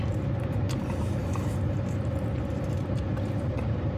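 Steady hum of a running car, heard from inside the cabin, with faint scattered clicks of chewing on a buffalo wing.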